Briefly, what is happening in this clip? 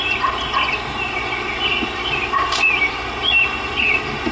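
Repeated short, high chirps and squeaks from a small animal, some sliding in pitch, over a steady hiss.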